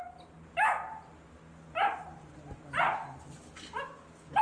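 Basset hound puppy barking: short, high barks, about six of them at roughly one a second.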